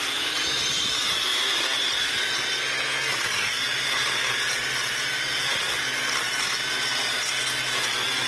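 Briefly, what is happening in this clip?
Electric edger used as a string trimmer, running steadily as its spinning line cuts through tall dry grass.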